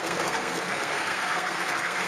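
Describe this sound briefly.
Miniature park railway train running close by.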